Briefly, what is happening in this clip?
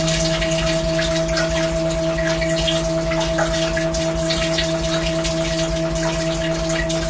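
Washing machine running with a steady mechanical whine from its motor or pump, with light splashing and trickling water.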